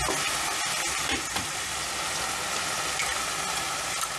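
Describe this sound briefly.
Ground beef and tomato sizzling steadily in a frying pan over low gas heat, with about seven sharp taps and clicks scattered through it as eggs are cracked and handled over a glass plate.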